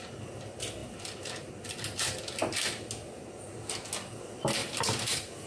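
Wooden spoon scraping and knocking against a stainless steel mixing bowl while scooping soft dough, in a few short scrapes about one and a half seconds in and another cluster near the end.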